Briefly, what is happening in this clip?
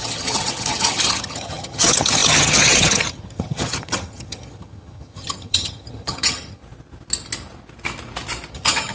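Plastic wrapping crinkling and rustling in irregular bursts while a chrome pop-up sink drain fitting is handled, with a few light clicks.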